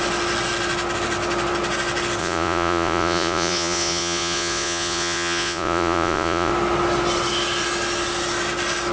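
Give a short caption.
Wood lathe spinning a 20-inch MDF disc with a steady hum, while a hand-held turning tool scrapes the spinning MDF to true it flat and round.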